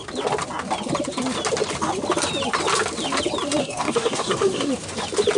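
Racing pigeons cooing in a loft, several birds calling over one another in low, wavering coos.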